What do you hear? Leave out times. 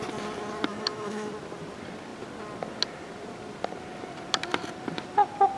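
Trumpeter swans giving faint honking calls during a territorial dispute.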